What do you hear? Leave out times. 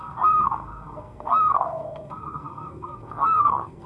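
Zebra dove (perkutut) cooing.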